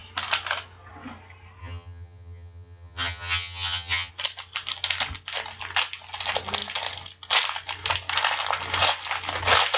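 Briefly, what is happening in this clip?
Foil wrapper of a 2016 Panini Prizm football card pack being torn open and crinkled.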